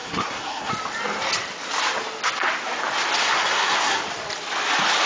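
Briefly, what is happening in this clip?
Footsteps scuffing on a dirt path and rustling noise as someone walks under garden foliage, with faint voices in the background.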